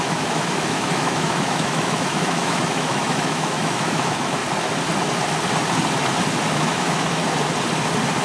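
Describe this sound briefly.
Mountain stream rushing and splashing over rocks in small cascades.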